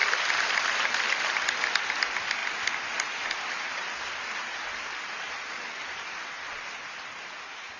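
Crowd applauding, many hands clapping, fading out gradually.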